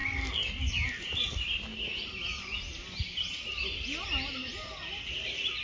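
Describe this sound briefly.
Many birds chirping and calling from the forest canopy in a dense overlapping chorus of short high notes, with faint distant human voices underneath.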